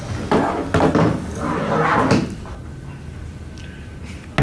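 Cameras and a tripod being set down and handled on a wooden table: a series of knocks and clatters, with two sharp knocks near the end.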